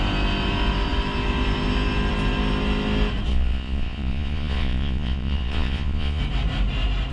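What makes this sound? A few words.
race car engine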